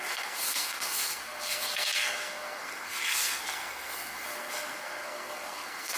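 Sheets of sublimation paper and butcher paper rustling and sliding under the hands as they are smoothed and shifted into place. A few faint, brief swishes, the loudest about two seconds in.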